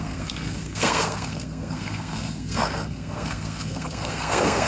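Bamboo polo basket trap slammed down into shallow floodwater, splashing twice: once about a second in and again near the end.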